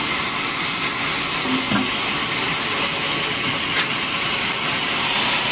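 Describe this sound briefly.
Large vertical band saw resawing a pine board lengthwise: a steady hiss of the blade cutting through the wood.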